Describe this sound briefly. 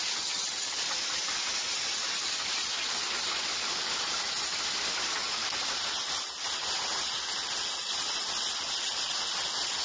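A loud, steady hiss of outdoor ambient noise, brightest in the high range, with no distinct events in it.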